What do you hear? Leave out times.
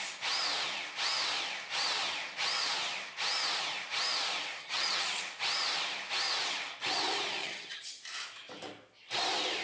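Corded electric drill boring into a wooden board.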